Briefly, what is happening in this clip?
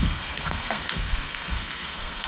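Hobie Lynx kayak sitting on a quiet creek.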